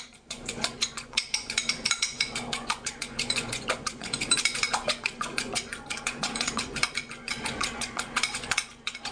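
Fork beating raw eggs in a small ceramic bowl: a rapid, steady clinking of the tines against the bowl, which stops shortly before the end.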